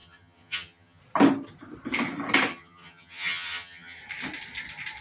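Marker pen writing on a whiteboard: a few short separate strokes, then a longer run of quick scratching strokes in the second half.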